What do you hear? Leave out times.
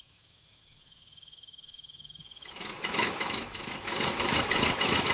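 Small electric motor and gears of a miniature DIY tractor running with a steady high buzz, in two long runs.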